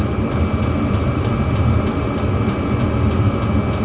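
Steady drone of diesel heaters running inside a closed ice-fishing shack, with a low hum, a thin high steady tone and faint ticking about four times a second.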